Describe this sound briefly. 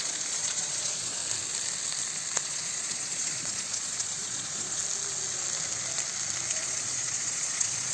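Sausages, tomato halves and green peppers sizzling on a flat round saj griddle: a steady hiss with scattered small pops and crackles.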